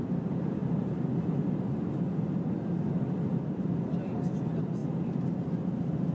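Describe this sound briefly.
Airbus airliner's jet engines heard from inside the cabin over the wing during the takeoff roll: a loud, steady, low roar that holds level throughout.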